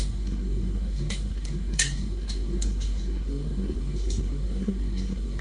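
Lock pick and tension wrench working the pins of a night latch's pin-tumbler cylinder, giving small irregular clicks, the sharpest a little past one and a half seconds in, over a steady low hum.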